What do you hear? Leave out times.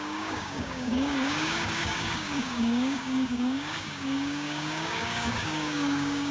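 Car engines revving hard with tires squealing, as in burnouts. The first clip holds a steadily climbing rev.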